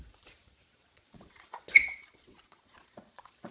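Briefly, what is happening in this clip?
An American foxhound chewing a raw carrot: irregular crunches and clicks of teeth on carrot.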